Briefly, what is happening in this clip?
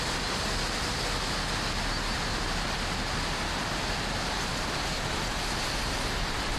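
Steady wind noise.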